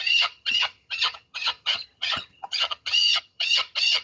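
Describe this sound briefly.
Chukar partridge calling.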